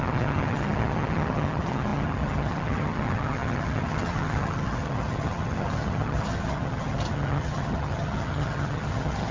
The Glebe, Ottawa, ON, Canada - Windy Walk by the Road
Recorded with an H5 portable microphone in a small park close to a busy roadway. It was an extremely windy day, so it wasn't optimal conditions for recording.